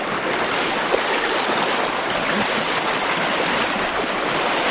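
Shallow river water rushing and splashing in a steady, even rush, with a brief knock about half a second in.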